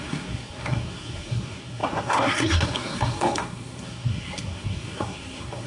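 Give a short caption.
Allen wrench working the screws under an Aeron office chair's seat: scattered faint clicks, small knocks and scraping as the tool turns and the screws come loose.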